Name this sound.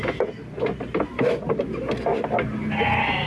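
sheep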